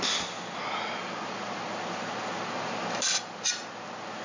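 Knife and fork working on a ceramic plate while cutting a piece of meat: a short clink or scrape near the start and two more in quick succession about three seconds in, over a steady hiss.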